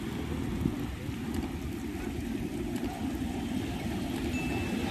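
Surf breaking and washing up the beach, heard as a steady low rumble with wind buffeting the microphone.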